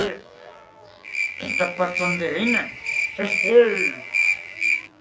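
Cricket chirping: a high, evenly pulsing chirp that starts about a second in and cuts off abruptly after about four seconds. A few short vocal sounds are heard under it.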